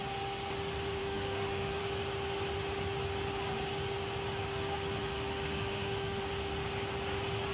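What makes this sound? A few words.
lathe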